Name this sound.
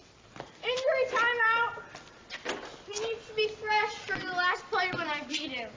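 voice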